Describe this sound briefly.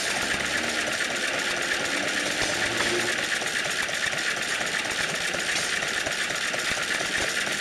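Antique single-cylinder hit-and-miss stationary gas engine running steadily on its spinning flywheels, with faint knocks now and then. It is heard over a steady hiss.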